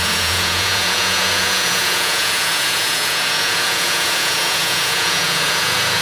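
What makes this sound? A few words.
angle grinder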